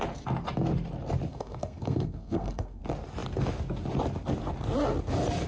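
Zip on a fabric carry bag being worked open, a run of small irregular clicks with the nylon bag rustling under the hands.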